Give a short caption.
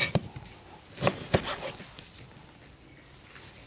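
Kitchen knife cutting a wedge from a lime on a cutting board.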